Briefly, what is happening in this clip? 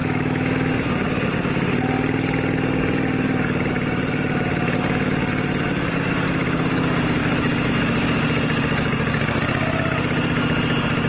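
Racing riding lawn mower engine running hard at close range, its pitch rising and falling slowly as the throttle changes through the corners, with other mowers running just ahead.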